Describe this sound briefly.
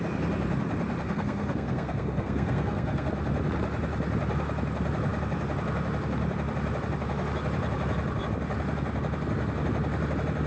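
Wind buffeting the microphone of a moving two-wheeler, with its engine running steadily underneath.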